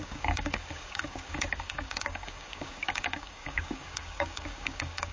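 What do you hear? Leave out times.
Fast river water rushing over rocks close to the microphone: a steady rush with a low rumble beneath, dotted all through with many sharp, irregular splashes.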